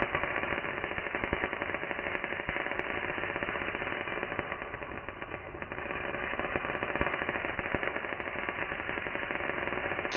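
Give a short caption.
MIG welding arc sputtering and crackling continuously on rusty steel pipe, slowed down so that it sounds dull with no high end.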